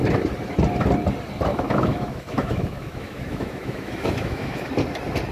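Railway passenger coaches rolling slowly past behind a steam locomotive, wheels knocking unevenly over the rail joints, with wind on the microphone.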